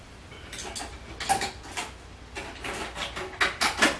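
Scattered clicks, taps and rustles of small objects being handled, with a few sharper clicks near the end.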